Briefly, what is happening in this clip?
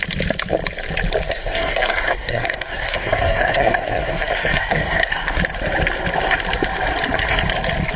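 Muffled gurgling and sloshing of water around a camera's waterproof housing underwater, with small crackles throughout.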